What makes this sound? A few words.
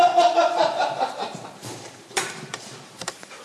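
laughter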